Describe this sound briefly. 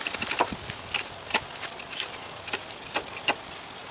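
Hatchet blade shaving a wooden spoon blank: short, sharp cuts and scrapes as slivers split off.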